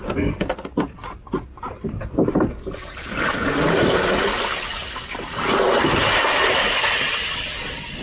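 A plastic kiddie pool, used as the ducks' wading pool, is tipped over and its water gushes and splashes out onto the ground. The pool knocks and scrapes as it is gripped, then the water rushes out in two surges, about two and a half and five and a half seconds in, and tails off near the end.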